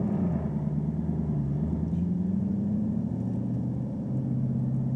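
Camaro SS 1LE's 6.2-litre V8 running at low revs, around 2,000 rpm, as the car pulls away from a standstill and rolls slowly. It is heard from inside the cabin as a steady low engine note, with a small dip in pitch under half a second in and a slight rise towards the end.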